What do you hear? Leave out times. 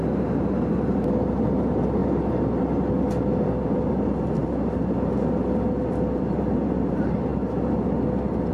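Airbus A320 cabin noise in flight: a steady rush of airflow and engine drone, with a constant hum running through it.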